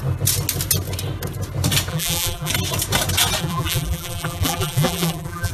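Aluminium foil crackling and rustling in irregular small clicks as hands work seasoning onto a fish lying on it, over a steady low hum.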